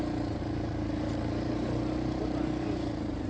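ATV (quad bike) engine running at a steady pitch under way, with no revving or change in speed.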